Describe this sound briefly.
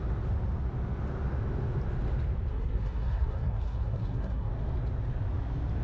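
Road traffic passing close by, motor vehicles' engines and tyres on the road, heard from a bicycle with wind rumbling on the camera's microphone.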